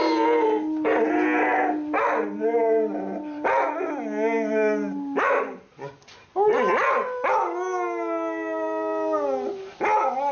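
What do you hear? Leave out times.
Dog howling on command: one long drawn-out howl that slowly falls in pitch.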